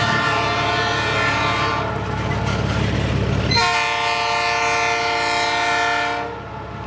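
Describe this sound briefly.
Budd Rail Diesel Cars (an RDC-3 and RDC-1) running up to a grade crossing on their diesel engines and sounding a multi-tone horn in the crossing signal: long, long, short, long.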